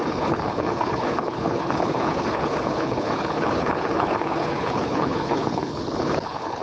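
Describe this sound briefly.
An e-bike being ridden: a steady rushing noise with a faint steady whine.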